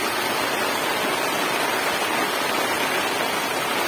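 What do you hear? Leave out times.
Heavy rain falling steadily, an even unbroken hiss of downpour.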